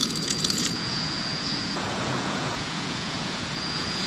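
Roasted coffee beans clattering into a wooden cup as a quick run of small clicks in the first second, over a steady rushing hiss of forest ambience. A thin, high, steady insect drone fades out about two seconds in and comes back near the end.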